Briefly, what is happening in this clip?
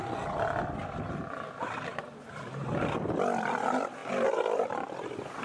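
Lions roaring.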